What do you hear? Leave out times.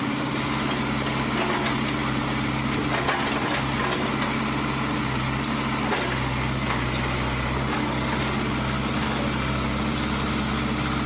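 Kubota U-45 mini excavator's diesel engine running steadily while the machine works.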